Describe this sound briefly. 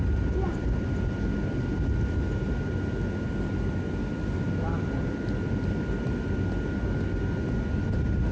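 Blower fans of inflated lawn inflatables running steadily, with a thin steady whine over a low rumble.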